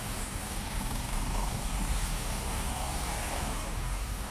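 Cabin noise of a small automatic-transmission (AMT) car driving off: a loud, steady low rumble of engine and road, with a faint engine note rising and falling about midway.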